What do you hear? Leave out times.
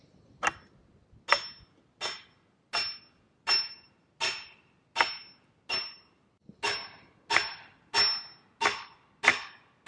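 Steady hammering.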